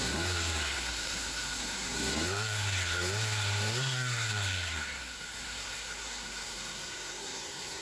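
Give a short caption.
Kia Sportage 1.6 GDI petrol four-cylinder engine idling steadily.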